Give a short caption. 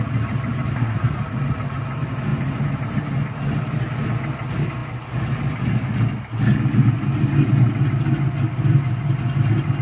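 Lifted Ford Ranger pickup's engine idling steadily, with a low, even hum.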